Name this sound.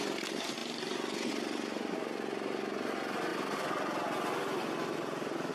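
motorcycle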